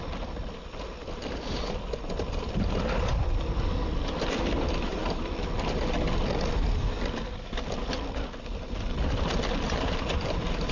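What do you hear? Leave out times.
Gravel bike being ridden over a rough gravel track: wind rumbling on the microphone, tyres crunching over gravel and the bike rattling with frequent knocks over bumps.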